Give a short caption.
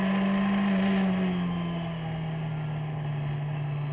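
Onboard sound of a Skip Barber race car's 2.0-litre SOHC four-cylinder engine running hard under racing load.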